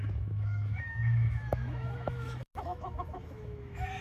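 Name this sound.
rooster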